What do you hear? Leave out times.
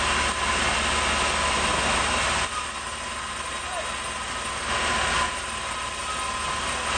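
Sawmill saw running with a steady whine, repeatedly biting into a large ulin (Bornean ironwood) log.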